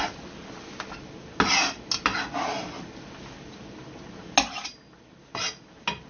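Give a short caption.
A metal fork clinking and scraping against a metal saucepan while tossing sliced onion and fish together.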